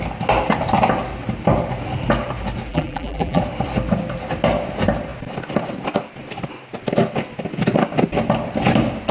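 A screwdriver turning the Phillips bolt at the centre of a top-loading washing machine's pulsator counterclockwise to loosen it. Irregular clicks and scrapes of metal against metal and plastic, with a short lull a little past the middle.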